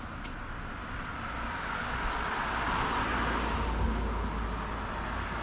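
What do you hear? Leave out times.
Road traffic: cars passing one after another, each a rumble with tyre noise that swells and fades.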